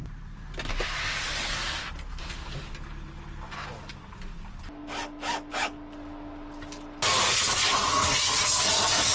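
A CMI cordless drill runs with a steady hum for about two seconds. About seven seconds in, a wet/dry shop vacuum switches on suddenly and runs loudly and steadily.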